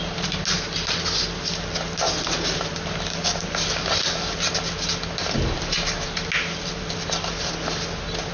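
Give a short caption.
A sheet of paper being folded and creased by hand, with irregular rustling, crinkling and sharp little clicks as the folds are pressed flat.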